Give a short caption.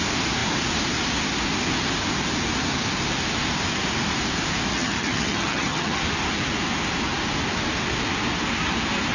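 Floodwater rushing in a steady, unbroken noise.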